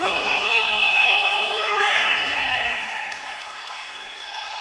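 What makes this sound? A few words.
announcer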